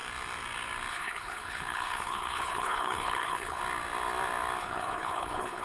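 ATV engine running, faint, getting a little louder from about one and a half seconds in.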